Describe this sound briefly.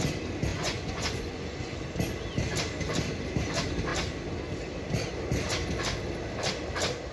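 Passenger coaches of an express train rolling past close by.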